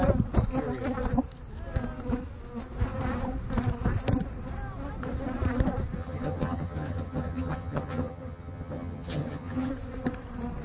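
Honeybees buzzing in flight close around the microphone, a steady hum with single bees passing near now and then. The bees are stirred up after the hive was opened for the honey harvest and are following the beekeeper.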